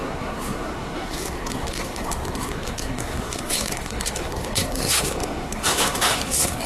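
Trading card pack wrapper being crinkled and torn open and cards handled: a run of short rustles and snaps starting about three and a half seconds in.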